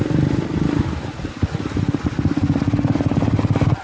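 A small engine running with a rapid low throb, growing louder toward the end and then cutting off suddenly.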